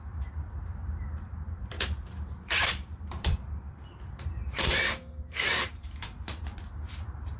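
Short metallic clicks and clanks of a cordless impact wrench's socket being fitted onto a car wheel's lug nuts: a handful of brief knocks, the loudest two about three and five seconds in.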